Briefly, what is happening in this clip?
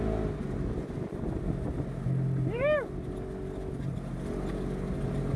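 Side-by-side UTV engine running while driving on a dirt track, a steady drone that falls away and comes back as the throttle changes.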